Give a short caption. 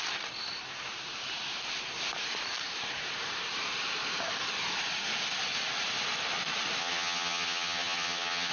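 Wooden pestle grinding homemade black powder in a mortar in quick, even scraping strokes.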